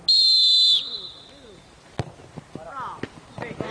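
Referee's whistle, one steady high blast of under a second, signalling that the free kick may be taken. A little over two seconds in, a single sharp thud of the ball being struck.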